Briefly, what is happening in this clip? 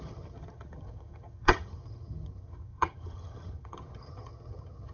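Plastic clicks, knocks and rattles of a photo printer's paper cassette being handled, pushed against the printer and its lid opened, with scattered sharp clicks over soft handling noise and a steady low hum underneath.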